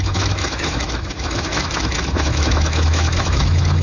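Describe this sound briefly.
Treadle sewing machine running in free-motion stitching, its needle working in a fast, even run of ticks.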